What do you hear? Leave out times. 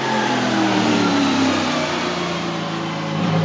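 Mercedes-AMG GT4 race cars passing one after another, their restricted 4.0-litre twin-turbo V8s rising and fading with each pass, the engine pitch climbing and falling.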